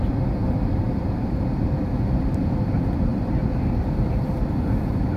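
Airliner in flight heard from inside the passenger cabin: a steady rumble of engine and airflow noise, with a faint steady hum.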